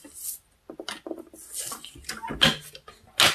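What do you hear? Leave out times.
Tabletop paper trimmer cutting card stock: a series of sharp clicks and knocks as the card is set against the trimmer and the blade is worked, with a couple of short hissing swishes of the blade and paper in between.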